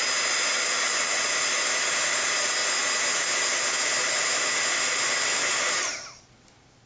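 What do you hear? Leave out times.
Craft heat tool (embossing heat gun) blowing hot air over a freshly gessoed metal embellishment to dry the gesso.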